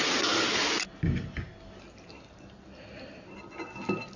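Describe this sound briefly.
Potato noodles, fried tofu and braising broth bubbling and sizzling in a wok as they are stirred, with a few sharp clicks of the utensil against the wok.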